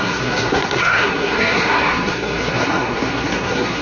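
Overlapping voices of people talking, with one higher voice rising and falling about one to two seconds in.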